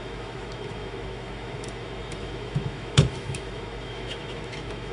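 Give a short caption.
Scattered light clicks and taps of hands handling wires and plastic parts at a 3D printer's extruder.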